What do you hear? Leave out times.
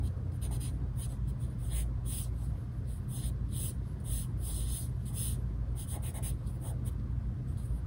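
Charcoal pencil scratching on drawing paper in many short, repeated strokes, over a steady low hum.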